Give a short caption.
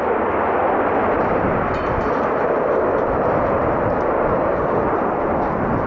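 Airbus A321 jet airliner's engines running as it rolls along the runway: a loud, steady rushing noise with no distinct tones or hits.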